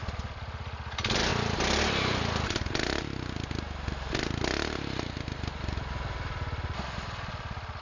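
Harbor Freight Predator 212cc single-cylinder four-stroke engine, newly swapped into a mini bike and breathing through a CR80 muffler, running just after its first start. It is revved up three times, around one and a half, three and four and a half seconds in, then settles to a steady idle.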